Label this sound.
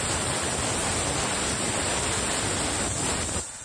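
pressure cooker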